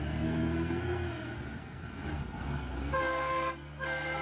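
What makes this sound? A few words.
truck air horn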